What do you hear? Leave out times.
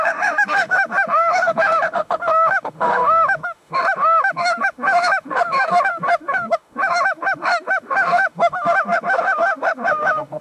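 Canada goose honks and clucks, rapid and nonstop, several voices overlapping in quick succession.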